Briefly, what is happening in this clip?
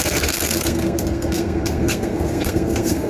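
Hands unwrapping a plastic-packaged item.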